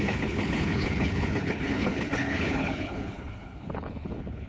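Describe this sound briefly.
Open-top steel freight wagons of a goods train rolling past close by: a loud, steady rumble and clatter of wheels on the rails.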